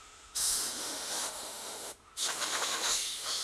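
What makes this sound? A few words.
compressed air can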